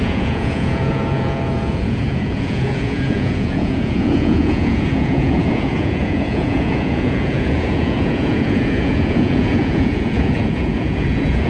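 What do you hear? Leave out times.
A long CSX mixed freight train rolling past close by: a steady, loud rolling noise of steel wheels on the rails, with a low hum that comes and goes.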